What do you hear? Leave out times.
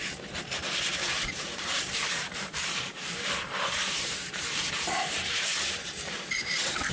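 Cloth shop rag rubbing in strokes around the inside of an engine cylinder bore, wiping the block clean.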